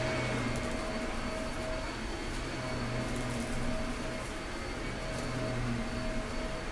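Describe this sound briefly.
Gray Shark vacuum cleaner running steadily while picking up a mix of small plastic spangles and bingo chips.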